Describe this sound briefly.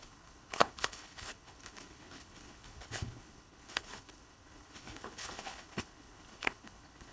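Kitten shifting about on a plastic-backed puppy pad: scattered crinkles and soft taps.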